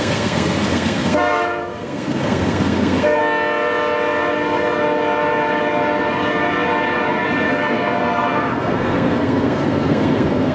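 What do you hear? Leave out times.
Norfolk Southern diesel freight locomotive's air horn blowing a loud chord of long blasts, held nearly throughout, as the train passes a grade crossing. Gusts of wind buffet the microphone several times.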